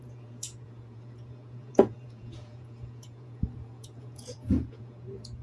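Scattered soft clicks and small wet pops of sea grapes (lato) being eaten by hand: the beaded seaweed picked apart with the fingers and popping as it is chewed. The sharpest click comes about two seconds in, over a faint steady low hum.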